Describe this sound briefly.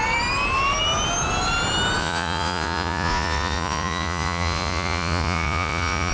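Ducati V21L electric racing motorcycle accelerating hard from a standing race start: its electric motor and drivetrain whine rises steeply in pitch, keeps climbing more slowly.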